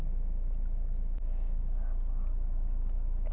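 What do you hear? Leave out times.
Steady low rumble of an idling car heard inside the cabin, with a few light clicks of a metal spoon against a ceramic soup bowl.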